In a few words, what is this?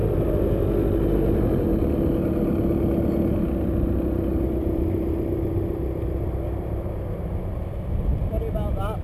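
wind noise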